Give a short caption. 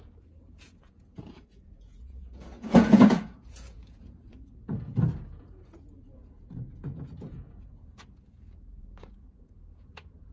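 Şafak wood-burning kitchen stove being loaded and tended by hand: scattered metal clanks and knocks from its lids and firebox door.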